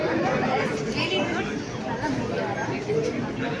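Several people talking at once, their voices overlapping in a busy hall.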